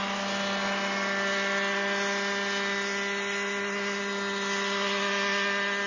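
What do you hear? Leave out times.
Scale radio-controlled Robinson R22 model helicopter hovering and flying, its rotor and drivetrain making a loud, steady pitched drone.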